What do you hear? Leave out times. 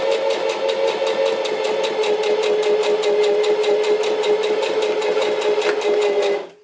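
A few clicks as the stitch-length dial of a Singer Heavy Duty 4423 sewing machine is turned.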